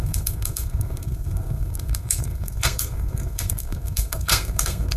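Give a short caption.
Fire in a fireplace crackling: irregular sharp pops and snaps over a steady low rumble.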